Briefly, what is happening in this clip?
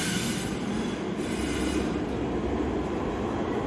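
Light-rail tram pulling into an underground station and coming to a stop.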